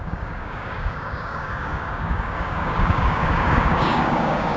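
Wind buffeting the microphone over a steady outdoor rushing noise that slowly swells louder.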